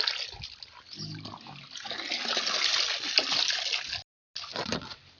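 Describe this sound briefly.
Pond water sloshing and trickling as a scoop net is drawn through floating azolla and lifted, water draining back out of the mesh, in uneven spells broken by a few abrupt silences.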